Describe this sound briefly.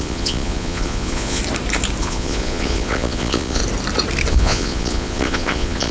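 Close-miked eating: a person biting and chewing puri and mutton curry, with many irregular sharp clicks and crackles of the mouth and food.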